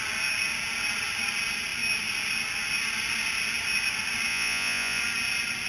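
Small multirotor drone's motors and propellers whirring steadily while it hovers under barometric altitude hold.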